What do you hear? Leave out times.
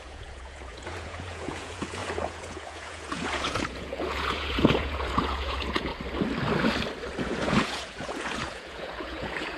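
Shallow stream running and trickling steadily over its bed.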